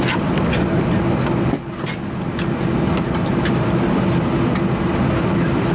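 Airbus A319 cabin noise while taxiing to the gate: the jet engines idling with a steady low hum and a held drone tone, dipping briefly about one and a half seconds in. Scattered short clicks sound in the cabin over it.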